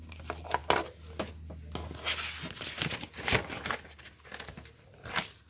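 Plastic Lego pieces being handled and pressed together, with scattered small clicks and knocks on a wooden table, the sharpest about three and a half seconds in, and a stretch of rustling near the middle.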